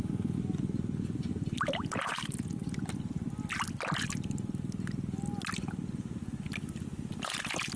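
A hand groping through a shallow muddy puddle, making wet squelches and splashes: the loudest come about one and a half, three and a half and seven seconds in, with a smaller one near six. A steady low rumble runs underneath.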